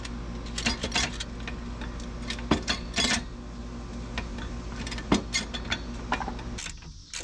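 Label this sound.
ratchet wrench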